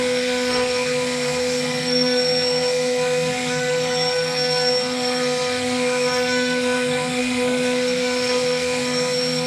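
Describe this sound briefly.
CNC router spindle running with a steady whine while its bit carves a relief pattern into a wooden panel.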